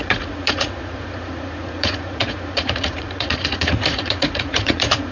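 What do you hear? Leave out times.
Typing on a computer keyboard.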